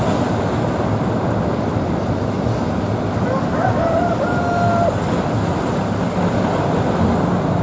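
Steady rush of sea and wind on the microphone, with the low drone of wooden fishing boats' engines under it. A rooster crows faintly about halfway through.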